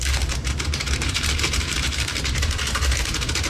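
Small plastic spice packet crinkling in the fingers as ground cumin is shaken out of it, a fast run of fine crackles over a steady low hum.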